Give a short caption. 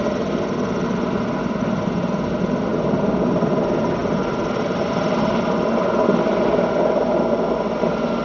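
Sikorsky S-64 Skycrane heavy-lift helicopter hovering, its turbines and rotor making a steady drone with several held tones.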